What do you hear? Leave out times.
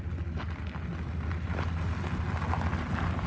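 The 5.7-litre V8 of a 1990 GMC Sierra K1500 pickup idling steadily.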